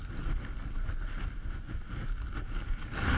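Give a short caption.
Handling and walking noise on a body-worn action camera: footsteps in snow and clothing brushing against the camera housing, heard as irregular knocks and rustles with a low rumble, thinning out for a while mid-way and thickening again later.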